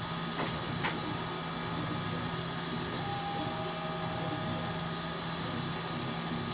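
FDM 3D printer printing, with a steady hum and a short higher whine from its stepper motors a few seconds in as the print head moves. A couple of light ticks come about a second in.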